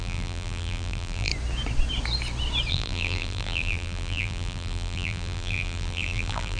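Small birds chirping in many short, repeated high calls over a steady low hum, with a single sharp click about one and a half seconds in.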